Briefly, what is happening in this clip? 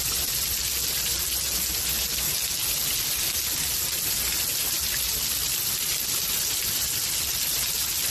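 Steady rain from a rainstorm: an even hiss with many small ticks of individual drops landing.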